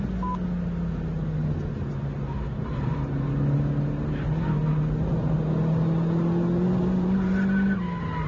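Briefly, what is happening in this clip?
Mitsubishi Colt Ralliart Version R's turbocharged 1.5-litre 4G15T four-cylinder, with a turbo-back exhaust, heard from inside the cabin while it is driven hard on track.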